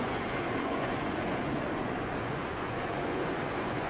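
Airbus A340-600's four Rolls-Royce Trent 500 engines at climb thrust just after takeoff, a loud steady jet rumble.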